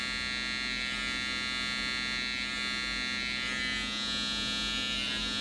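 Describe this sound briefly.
Electric hair trimmer buzzing steadily as it cuts short afro hair.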